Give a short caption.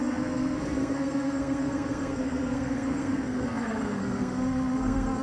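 Buzzing whine of a ZMR-250 FPV quadcopter's four Sunnysky X2204S 2300KV brushless motors and 5-inch Gemfan props in flight, picked up by the camera on board.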